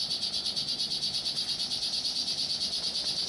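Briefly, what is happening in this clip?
Male strawberry poison dart frog (Oophaga pumilio) calling: a couple of single high chirps.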